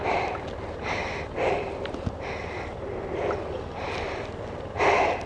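A person breathing hard, a quick noisy breath every second or less, with the loudest one about four and a half seconds in: the mountain biker is out of breath.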